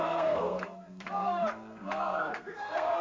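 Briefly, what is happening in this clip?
Crowd of people shouting together in repeated bursts between songs at a hardcore punk show, with a steady low tone running underneath.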